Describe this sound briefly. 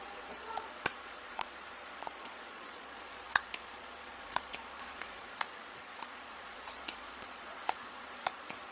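Thick blue glue-based slime being poked and pressed with fingers.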